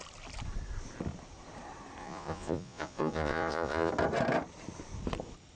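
Gear being handled in a plastic fishing kayak: several sharp knocks against the hull, with a stretch of rustling and scraping in the middle.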